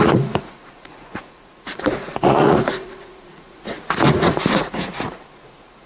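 Pen writing on paper: three short bursts of scratching strokes with quiet pauses between.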